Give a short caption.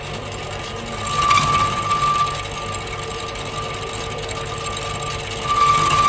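Homemade lathe running with a steady high whine while a lathe tool faces the crown of an aluminium motorcycle piston flat.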